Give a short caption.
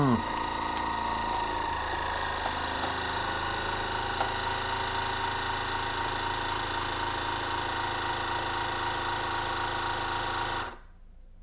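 Countertop vacuum sealer's pump running steadily, drawing the air out of a bag of pork belly.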